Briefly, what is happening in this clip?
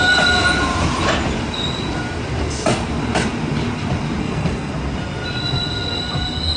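JR West 221 series electric train moving away, its wheels squealing in several steady high tones over a rumble, with a few sharp clacks from the rails. The sound fades as the last car leaves.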